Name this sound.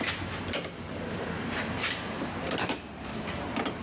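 air tool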